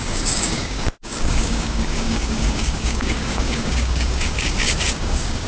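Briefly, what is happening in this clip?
Paintbrush stroking and dabbing a thin shade wash onto a 3D-printed statue base, a string of soft scratchy strokes.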